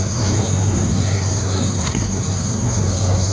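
Crickets chirring steadily at a high pitch, with a faint low hum underneath.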